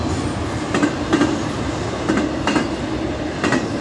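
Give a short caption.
Freight train cars rolling past close by: a steady rumble of wheels on rail, broken by frequent irregular clicks and clanks as the wheels pass over the rail joints.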